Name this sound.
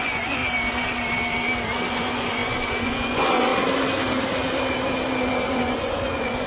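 electric motor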